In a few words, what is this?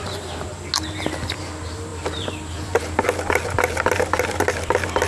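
whisk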